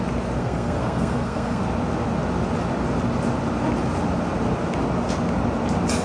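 Odakyu 3000 series electric commuter train running along the line: a steady rumble of wheels on rail with a low motor hum. A short beep sounds right at the start, and two brief high squeaks come near the end.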